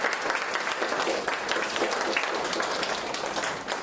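A small group of people applauding, many hands clapping steadily.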